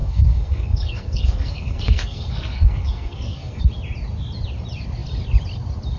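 Songbirds chirping, a quick series of short high notes, over an uneven low rumble of wind on the microphone. A few rustles and knocks come in the first couple of seconds.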